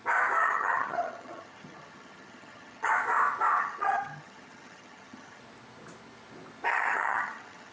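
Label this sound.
dog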